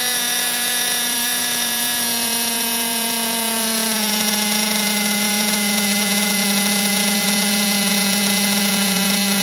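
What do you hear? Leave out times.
Pro 21 nitro (glow-fuel) two-stroke engine on a bench, running steadily on 20% nitro fuel with a high, even buzz through its tuned pipe.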